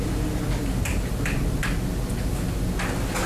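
Steady low room hum with about five faint, sharp clicks in the middle and latter part.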